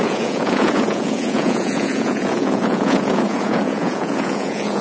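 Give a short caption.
Light turbine helicopter running on the ground, its rotor turning and its turbine whine rising slowly.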